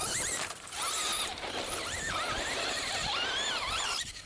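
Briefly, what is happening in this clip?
Electric motors and drivetrains of Traxxas Slash 2WD radio-controlled trucks whining, rising and falling in pitch as they are throttled on and off over dirt jumps, with a few sharp knocks along the way.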